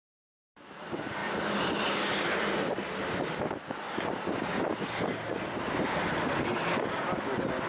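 Road and traffic noise heard from a moving car in city traffic, starting suddenly about a second in after silence, with many short crackles and thumps on the microphone.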